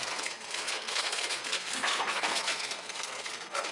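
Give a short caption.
Parchment paper crinkling and crackling in irregular bursts as it is pressed, creased and torn by hand over a round food-dehydrator tray.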